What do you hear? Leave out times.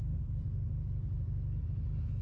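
Single-turbo VQ V6 engine of an Infiniti G35, heard from inside the cabin: a steady low running note.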